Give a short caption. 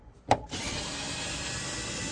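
Power drill-driver spinning off the nuts that hold a car's tail light from inside the boot.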